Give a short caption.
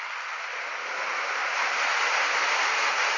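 Water rushing and splashing as a splash-pool play structure's tipping bucket dumps onto the pool.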